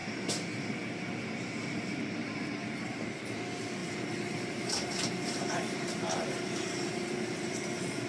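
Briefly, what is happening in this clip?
Steady machinery-like background noise with a faint, constant whine.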